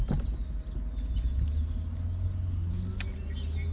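Steady low rumble of wind buffeting the microphone, with a few light clicks and a faint steady hum setting in about halfway through.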